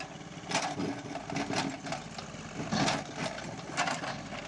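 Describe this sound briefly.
Cat backhoe loader's diesel engine running under working load as the backhoe bucket digs and drags through earth.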